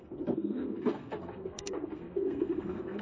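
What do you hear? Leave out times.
Domestic pigeons cooing over and over, low and continuous. A few short bursts of wing-flapping and splashing come from birds bathing in a water basin.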